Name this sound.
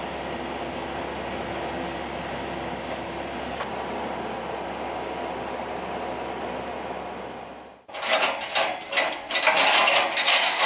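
tractor engine, chain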